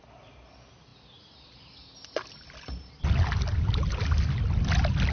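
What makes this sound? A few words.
canoe paddling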